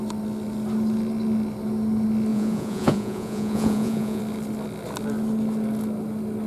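A steady low hum, with a few light clicks and knocks.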